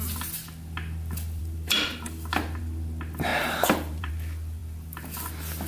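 A few metallic clicks and clatters as the seized crankshaft of a Kawasaki KX125 two-stroke engine is forced to turn a little. The crank is really tight and barely moving. A steady low hum runs underneath.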